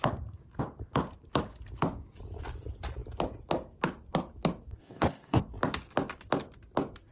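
Small hammer tapping along the painted wooden hull planking of a 110-year-old yawl: about three sharp knocks a second, with a pause of about a second near the middle. The planks are being sounded for rot.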